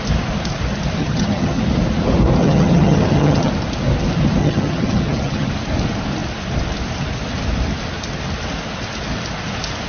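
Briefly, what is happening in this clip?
Steady rain falling.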